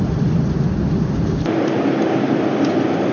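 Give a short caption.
Steady cabin noise of an Airbus A330-300 in flight, a constant rush of engines and airflow heard from inside the cabin.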